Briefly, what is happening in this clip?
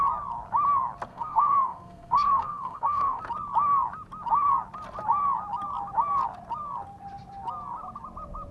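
Zebra dove singing: short, staccato cooing notes. A few scattered phrases come first.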